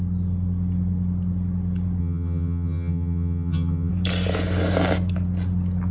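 A person eating instant curry noodles: faint chewing and small clicks, with one short rushing noise lasting about a second, about four seconds in, over a steady low hum.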